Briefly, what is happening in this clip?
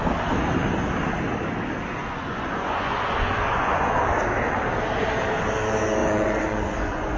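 City street noise with a passing vehicle.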